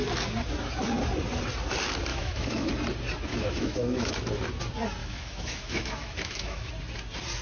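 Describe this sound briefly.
Plastic produce bags crinkling and clear plastic clamshell fruit packs clicking and knocking as groceries are set into a wire shopping cart, over a steady low hum.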